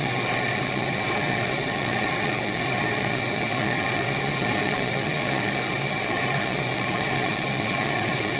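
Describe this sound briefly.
Steady hum of running reef-aquarium equipment, its pumps and fans, made of several fixed tones.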